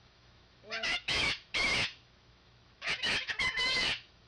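Pet parrot screeching loudly in harsh squawks: three short ones about a second in, then a longer run of rapid squawks from about three seconds in.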